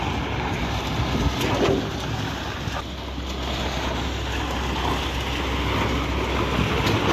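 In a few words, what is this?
concrete pump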